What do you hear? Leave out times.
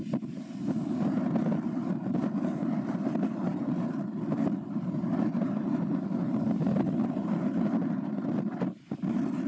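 Steady low rumbling background noise.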